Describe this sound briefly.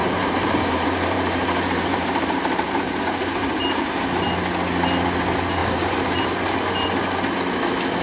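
Kubota combine harvester running steadily.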